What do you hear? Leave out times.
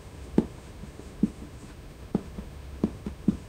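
Red dry-erase marker writing on a small whiteboard.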